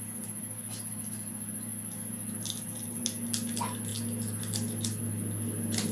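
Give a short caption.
A knife chopping through a snakehead (murrel) fish on a wooden board.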